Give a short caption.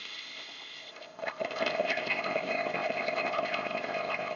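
Scuba diver breathing through a regulator underwater.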